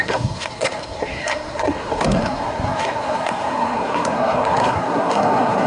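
Clicks and knocks from pulling the hood release and handling the 2000 Jeep Cherokee, with one sharp metal clunk about two seconds in. A rushing noise follows and slowly grows louder.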